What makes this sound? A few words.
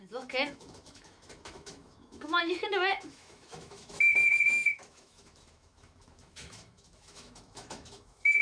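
whistle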